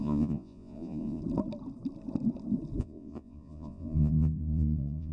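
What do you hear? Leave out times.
Water heard underwater: a muffled, churning low rumble and gurgle that swells and falls irregularly, with a few faint clicks.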